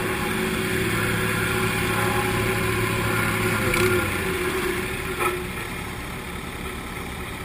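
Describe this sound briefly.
Petrol engine of a plate compactor running steadily.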